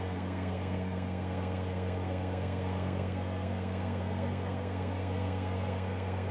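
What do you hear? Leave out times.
Steady drone of a Jabiru J170 light-sport aircraft's four-cylinder engine and propeller in flight, heard inside the cabin: a constant deep hum with rushing noise over it.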